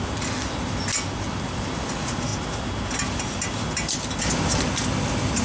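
Metal clicks of the retaining clip on a 2004 Audi A4's front brake caliper being worked into the caliper's holes by hand: one sharp click about a second in, then a scatter of lighter clicks, over a steady low hum.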